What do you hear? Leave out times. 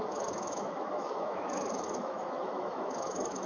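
Eurasian wren calling.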